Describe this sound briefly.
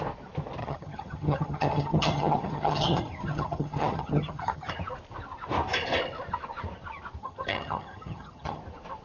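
A flock of chickens clucking.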